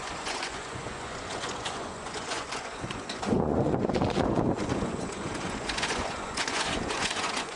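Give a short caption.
Bicycle riding over rough, cracked asphalt, with wind noise on the microphone, tyres rolling and frequent small clicks and rattles from the bike over bumps.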